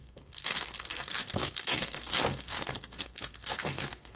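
Plastic wrapper of a Panini Prizm basketball card pack crinkling as it is torn open by hand: a dense run of crackling for about three and a half seconds that then stops.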